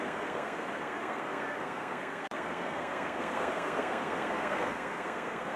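Small waves washing up a sandy beach: a steady rush of surf, broken by a brief dropout about two seconds in.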